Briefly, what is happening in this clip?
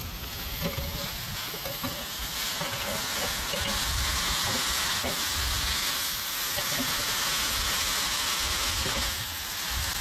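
Hamburger patties sizzling on a charcoal grill.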